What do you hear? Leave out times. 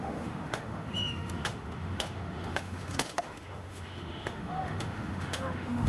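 Armoured sword-and-shield sparring: sword blows knocking against shields and armour in irregular flurries.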